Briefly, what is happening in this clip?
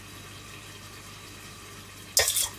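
Metal spoon clinking and scraping against a stainless steel mixing bowl while scooping pork filling: a few single knocks.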